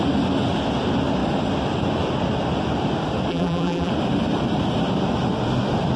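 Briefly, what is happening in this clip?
CSX freight train of hopper and tank cars rolling past, a steady rumble of wheels on rail mixed with wind on the microphone.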